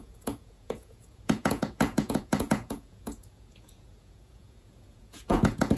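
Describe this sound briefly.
Toys being handled and set down on a sheet of paper on a table: scattered knocks and taps.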